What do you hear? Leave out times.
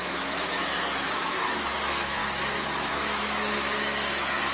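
Sanitaire SC679J commercial-grade upright vacuum cleaner running steadily while it is pushed back and forth over carpet.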